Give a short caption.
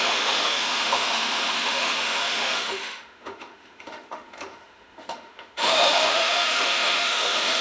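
Black+Decker cordless screwdriver running with a steady whine while backing out a light switch's mounting screws.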